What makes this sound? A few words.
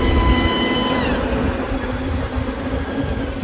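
model airplane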